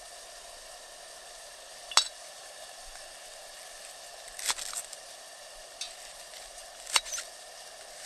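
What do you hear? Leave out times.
Knife cutting slices from a leek.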